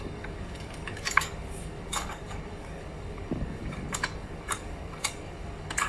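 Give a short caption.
Light, irregular metal clicks and ticks of a hex key being turned to tighten a pedal bolt on a steel elliptical frame.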